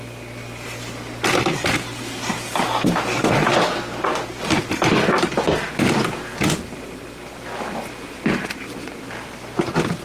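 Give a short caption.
Footsteps and camera-handling knocks while walking indoors.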